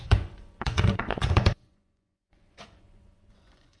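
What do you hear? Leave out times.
Kitchen handling sounds: a fork tapping and scraping on a wooden cutting board as bananas are mashed.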